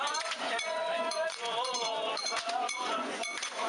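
Rapid metallic clinking and jingling, many quick strikes, mixed with crowd voices calling and chanting in long drawn-out tones.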